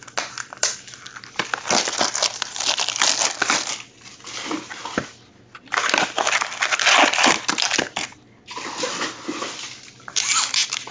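Crinkling and tearing of card-box packaging as a sealed hobby box of hockey cards is opened and a foil card pack is taken out, in three bursts of crackling with short pauses between.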